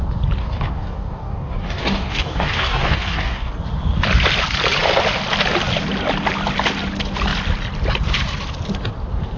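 A hooked bass splashing at the surface beside the boat as it is reeled in and landed, in two spells of splashing about two and four seconds in. A low wind rumble on the microphone runs under it.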